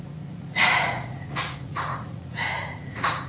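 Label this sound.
breathing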